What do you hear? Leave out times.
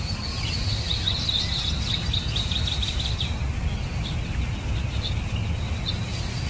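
Flowing stream ambience.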